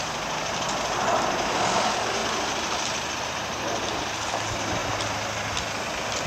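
A vehicle engine running steadily: a faint low hum under an even hiss, with a few small ticks.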